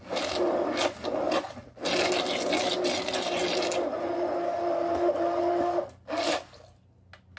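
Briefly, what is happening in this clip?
Handheld immersion blender running in a pot of strawberries, pulsed on and off in several short bursts.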